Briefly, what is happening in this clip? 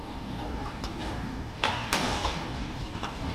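Badminton rackets striking the shuttlecock in a fast doubles rally: a string of sharp, short hits.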